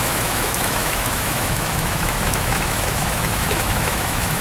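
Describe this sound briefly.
Steady rain falling on a surface, an even hiss with scattered individual drop ticks and a low rumble underneath.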